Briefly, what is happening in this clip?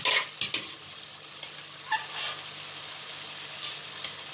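Masala sauce with boiled black chickpeas sizzling steadily in an aluminium pan. A spoon gives a few sharp clinks and scrapes as more chickpeas are spooned in from the pot and stirred.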